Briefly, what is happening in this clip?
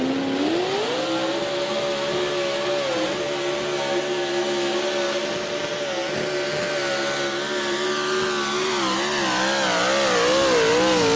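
Mini rod pulling tractor engines under full load at high rpm.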